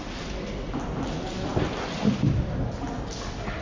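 Indoor airsoft match noise heard from a player's camera: a steady background din with a few sharp thumps and taps a little after midway, from players moving among the bunkers and BB fire striking them.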